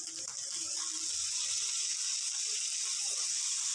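Lemon juice poured from a steel ladle onto hot rice in a frying pan, sizzling: a few light clicks, then a steady hiss that builds about half a second in.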